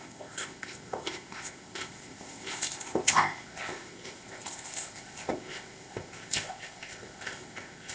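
Scattered small clicks of eating close to the microphone: mouth sounds and light contacts of dishes. A sharper clink, the loudest sound, about three seconds in, is the china plate being handled.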